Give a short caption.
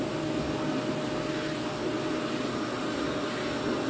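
Canister vacuum cleaner running steadily as it is drawn over carpet, its motor giving an even rushing noise with a steady hum.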